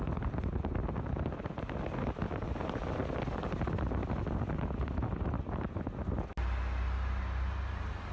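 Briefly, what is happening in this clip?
Wind buffeting the microphone, with road and engine noise, filmed from a car moving at speed.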